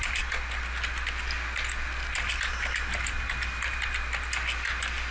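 Typing on a computer keyboard: irregular runs of quick keystroke clicks.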